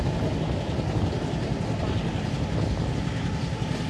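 Passenger train running along the track: a steady low rumble of wheels on rail.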